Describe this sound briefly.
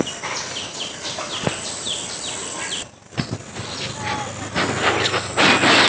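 Small birds chirping in short repeated calls over a steady high insect drone.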